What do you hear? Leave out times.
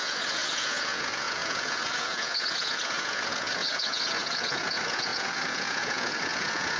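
Go-kart engine running and revving up and down through corners, heard from on board the kart.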